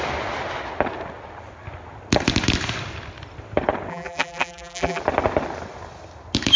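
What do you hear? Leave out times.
Fireworks going off in quick succession: roman candles and aerial shells popping and bursting in many sharp bangs, with crackling in between.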